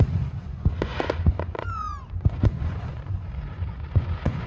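Aerial fireworks shells bursting: a quick cluster of sharp bangs in the first two seconds, then a few single bangs, over a steady low rumble.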